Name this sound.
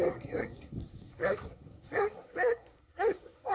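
dog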